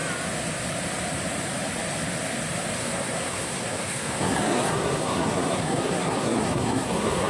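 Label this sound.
river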